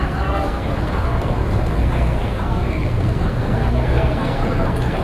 霧峰公有零售市場, Taichung City - traditional market
traditional market, traffic sound, vendors peddling, Binaural recordings, Sony PCM D100+ Soundman OKM II
Taichung City, Taiwan, 19 September 2017, ~10:00